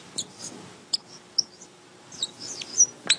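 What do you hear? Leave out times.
Marker pen squeaking on a whiteboard in a string of short, high chirps as figures are written.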